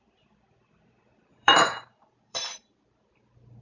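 A metal spoon clinks twice against a small glass dish, about a second apart, as coconut butter is scooped and knocked off. Each strike is short and bright, with a brief high ring.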